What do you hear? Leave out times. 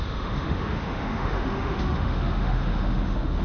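Outdoor street ambience.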